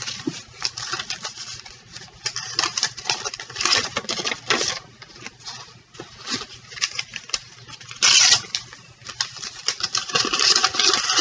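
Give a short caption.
Small white trading-card packs being torn open and their wrappers crumpled by hand, in irregular bursts of tearing and crinkling, with the loose cards rustling between them.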